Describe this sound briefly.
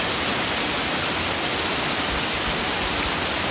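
Heavy rain falling steadily on trees and a lawn, an even, unbroken hiss.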